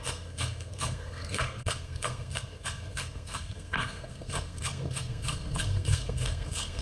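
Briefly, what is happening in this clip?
Kitchen knife chopping green onions on a wooden cutting board.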